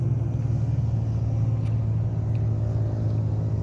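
Steady low hum of an engine or motor running, with a couple of faint ticks.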